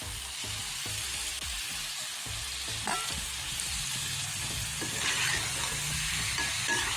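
Potatoes and eggs sizzling steadily in ghee in a metal pot, while a slotted metal spoon stirs through them, with a few sharp scrapes or knocks against the pot from about three seconds in.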